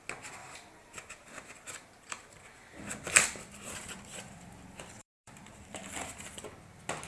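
A mosquito racket being slid out of its cardboard box and sleeve: cardboard scraping and rustling with light knocks, the loudest scrape about three seconds in.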